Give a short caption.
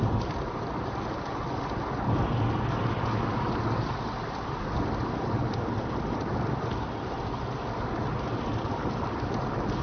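Small car driving on a wet motorway in rain: a steady low road and tyre rumble with the hiss of rain on the windscreen.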